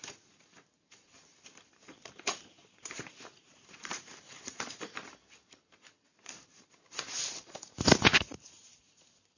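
Handling noise close to a covered phone's microphone: irregular rustling and crinkling with small knocks, a loud burst of rubbing about eight seconds in, then quiet near the end.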